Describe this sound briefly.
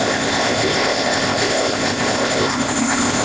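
D180x300V mini lathe running, with a milling cutter held in its chuck cutting a workpiece fed on a cross-slide milling attachment: a steady machine hum and cutting noise.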